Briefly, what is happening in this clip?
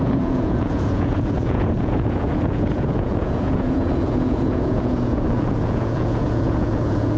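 Sea-Doo RXP 300 personal watercraft running at speed over choppy water: the steady drone of its supercharged 1630 cc engine, its note dipping and climbing again a few times as the throttle changes, over the rush of water and wind on the microphone.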